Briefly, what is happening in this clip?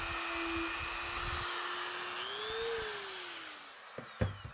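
A handheld rotary tool with a sanding drum spins up to a high whine and grinds the steel near the tang of a yanagiba sashimi knife, its pitch wavering as the drum loads against the metal.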